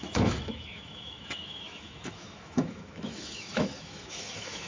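A car door slammed shut once, sharply, about a third of a second in, followed by two lighter thuds.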